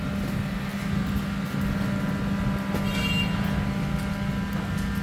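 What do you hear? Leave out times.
Steady mechanical hum of an electric pedestal fan blowing over a charcoal bed, with a few light knocks as clay pots are set down on the coals.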